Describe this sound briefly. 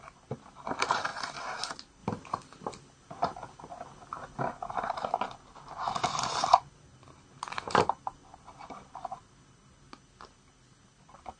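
A cardboard box being opened by hand and plastic-wrapped toothbrushes handled: irregular rustling of paperboard and crinkling plastic wrappers, with several sharp taps and clicks as things are knocked or set down on a wooden table.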